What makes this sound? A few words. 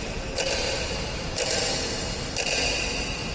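clock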